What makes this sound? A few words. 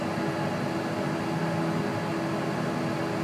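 helicopter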